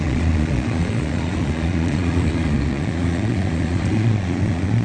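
Steady rumble of road traffic passing, with a faint murmur of voices.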